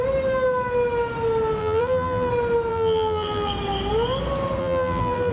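Siren on a motorcade escort car wailing as the cars pass: the pitch jumps up quickly and then sinks slowly, about every two seconds, over the low running of the cars' engines.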